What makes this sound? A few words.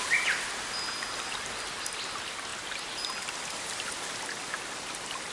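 stream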